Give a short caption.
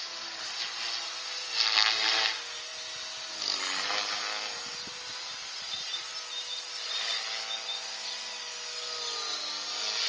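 Electric motor and rotor whine of a Thunder Tiger Mini Titan E325 V2 RC helicopter in flight, its pitch sliding up and down as it manoeuvres.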